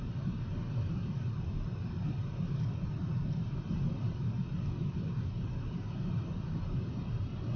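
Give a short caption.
Boeing 777-300ER cabin noise in flight: a steady low rumble of engines and airflow that does not change.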